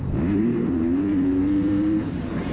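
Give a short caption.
2021 KTM 250 SX-F's single-cylinder four-stroke engine heard from onboard, revving up and dropping back over and over as the rider accelerates, shifts and backs off through the corners.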